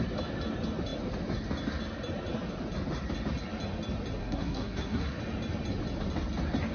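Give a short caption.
Freight train's tank cars and covered hoppers rolling past: steel wheels on the rails make a steady, loud rumble with a clickety-clack.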